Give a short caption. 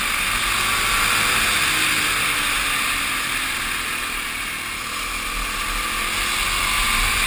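Kawasaki KLX 250 single-cylinder four-stroke dirt bike engine running under way, its note rising and falling with the throttle, under a steady rush of wind and road noise on the microphone.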